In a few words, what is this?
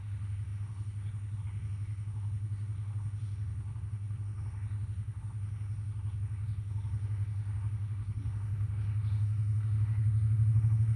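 diesel locomotive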